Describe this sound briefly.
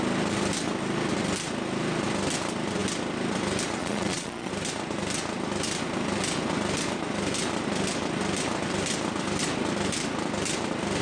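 Small single-cylinder snowblower engine running steadily.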